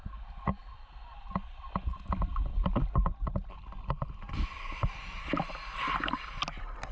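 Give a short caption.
Surface water lapping and splashing.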